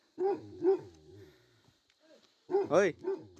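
A dog barking: two sharp barks about half a second and a second in, then a quick run of four or five barks near the end.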